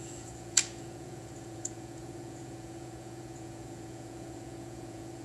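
Steady low machine hum with a few fixed tones, and a single sharp click about half a second in.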